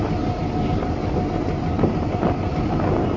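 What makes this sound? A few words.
electric locomotive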